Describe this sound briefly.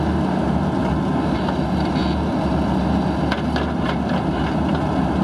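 2007 Ditch Witch XT1600 crawler loader's engine running steadily while its hydraulics work the backhoe boom and bucket. The low rumble grows louder a few times, with scattered light clicks and clanks from the attachment.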